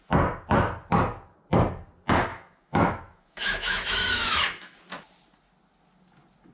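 About seven sharp wooden knocks in a row, nearly two a second, from rough-cut siding boards being worked against the shed wall. They are followed by a short squeaking scrape of wood on wood and two faint knocks.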